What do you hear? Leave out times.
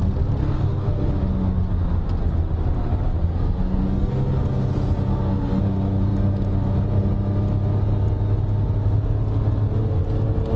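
Porsche 997 Turbo's twin-turbo flat-six heard from inside the cabin while lapping a track at speed, the engine note climbing with the revs and dropping back several times at gear changes and braking.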